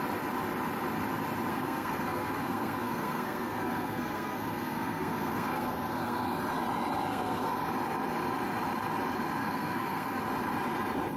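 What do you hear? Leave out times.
Small gas torch running on kitchen LPG, its flame blowing with a steady hiss as it melts gold in a crucible.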